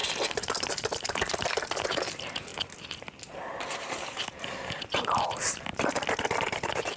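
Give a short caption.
Close-miked ASMR whispering with no clear words, mixed with a dense rustling from fast hand movements right by the microphone.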